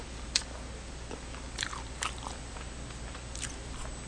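Close-miked chewing of a spoonful of budae-jjigae (Korean army stew): soft, scattered mouth clicks and smacks, a few of them closer together about three and a half seconds in.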